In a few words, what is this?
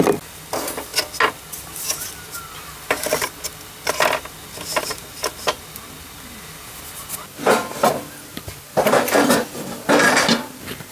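dishes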